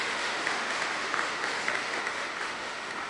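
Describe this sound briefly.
Audience applauding.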